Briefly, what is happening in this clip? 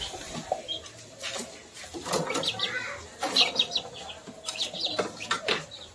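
Month-old kampung chicks peeping in quick runs of short high calls, with wing flutters and scuffling among them.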